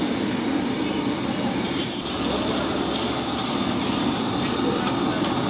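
Steady noise of high gas flames burning under metal karahi pans of chicken cooking in butter, with a few light clinks as a metal ladle stirs a pan.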